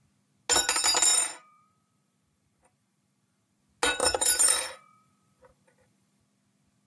Cutlery Fork Knife Spoon Metal Dropped On Floor Pack
Cut, Ding, Scrape, Fantasy, Drop, Blacksmith, Armour, Rip, Metal, Draw, Swords, Sharpen, Knight, Blade, Medieval, Twang, Sharpening, Weapon, Slash, Floor, Chopping, Stab, Hit, Knife, Kitchen, Cutlery, Fight, Sword, Knives, Swordsman